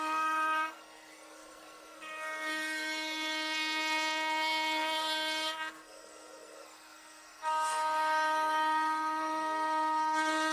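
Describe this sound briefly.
Makita DTM52 cordless oscillating multitool running with a steady buzz while its Starlock two-edged knife cuts through a carpet tile.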